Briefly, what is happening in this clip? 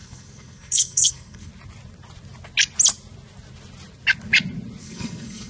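Fledgling bird giving short high-pitched begging chirps, singly and in quick runs of four or five, while being hand-fed.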